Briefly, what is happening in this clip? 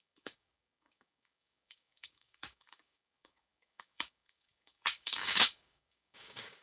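Packaging and plastic-bagged comic books being handled: scattered light crinkles and taps.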